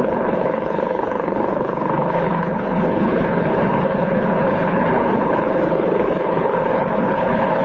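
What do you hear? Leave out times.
A helicopter running steadily: a continuous engine-and-rotor drone whose pitch holds constant.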